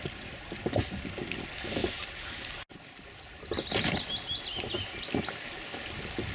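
Small waves lapping and slapping irregularly at the water's edge, with a songbird singing a short phrase of stepping, falling notes about three and a half seconds in. The sound drops out for a moment at a cut about two and a half seconds in.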